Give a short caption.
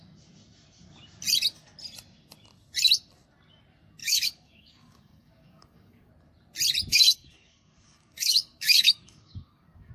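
Lovebirds calling.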